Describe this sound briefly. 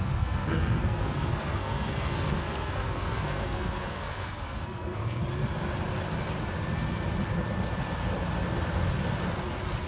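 An SUV's engine running as it wades through deep water up to its windows, with water churning around the body and wind noise on the microphone.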